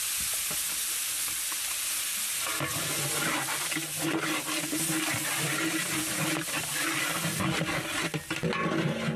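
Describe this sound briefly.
Masala of dried red chillies, shallots and garlic being ground on a flat stone grinding slab with a hand-held stone roller: rough, repeated scraping and crushing strokes.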